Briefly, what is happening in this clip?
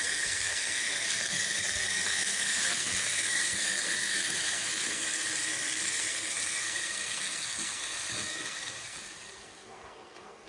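Model train running on its track.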